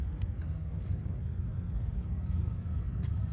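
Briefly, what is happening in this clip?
Outdoor ambience of a steady, high-pitched insect drone over a low rumble, with a few faint clicks.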